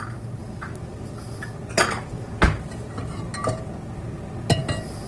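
A handful of separate light clinks and knocks of an iron wok and kitchenware being handled on the stove, with a cluster of them near the end.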